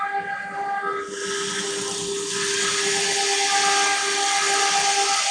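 ELE1012 CNC router running, its spindle giving a steady high whine. About a second in, a loud hiss builds up and continues over the whine.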